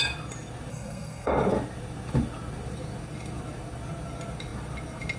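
Kitchen dishes and utensils being handled: a light click, then a single heavy knock about a second in, a lighter knock a second later, and a few faint clinks near the end.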